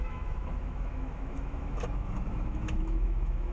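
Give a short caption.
Inside a moving car's cabin: steady low engine and road rumble.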